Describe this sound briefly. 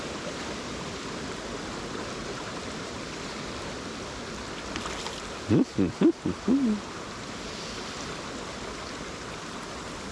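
Steady rushing of a river running high.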